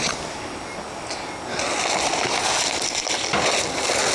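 Clear plastic bag crinkling and rustling as it is handled, a dense run of fine crackles starting about one and a half seconds in, after a couple of short knocks.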